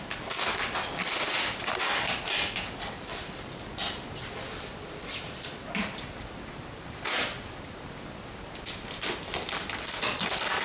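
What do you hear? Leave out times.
Small long-haired puppy tearing and chewing magazine paper: irregular crisp rips and crinkling rustles in quick clusters, with short pauses between spells.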